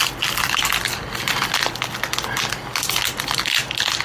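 Foil wrapper of a Pokémon TCG Hidden Fates booster pack crinkling in the hands as it is pulled open, a run of irregular crackles, the loudest a little before the end.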